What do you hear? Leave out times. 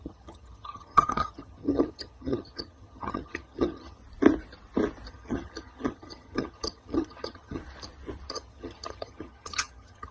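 Close-up biting and chewing of a lump of clay: irregular crunching as pieces break off and are chewed, with a few loud sharp cracks.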